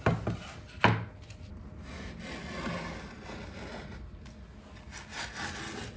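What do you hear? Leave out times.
Utility knife scoring the paper face of plasterboard in long rasping strokes, broken by several sharp knocks and cracks as the board is handled and snapped along the score line.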